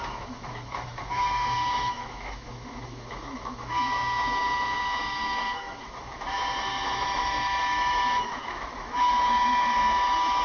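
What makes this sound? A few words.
train whistle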